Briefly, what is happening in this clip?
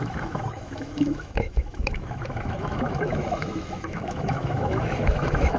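Scuba diver's regulator breathing heard underwater through a camera housing.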